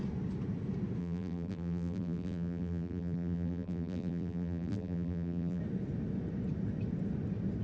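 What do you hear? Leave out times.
Steady low rushing cabin noise of a Boeing 787-9 airliner in flight, with a few faint light clicks scattered through it.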